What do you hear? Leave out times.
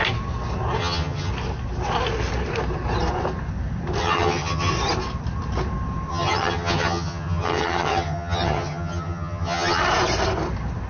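RC4WD Toyota Hilux scale RC crawler creeping over rocks and wooden beams: irregular squeaks and scrapes from its suspension and tyres, with a faint electric motor whine in stretches.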